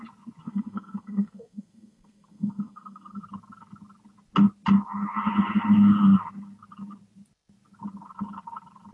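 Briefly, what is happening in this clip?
Substrate-borne vibratory courtship signals of a male Habronattus jumping spider, picked up by a phonograph-needle vibration sensor and played back as sound: intermittent buzzing bursts over a low hum, with scattered sharp clicks.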